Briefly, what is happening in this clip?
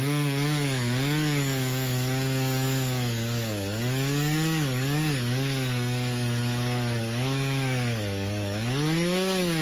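Gas chainsaw cutting into a tree trunk, its engine pitch repeatedly sagging and climbing back as the chain bites into the wood and eases off.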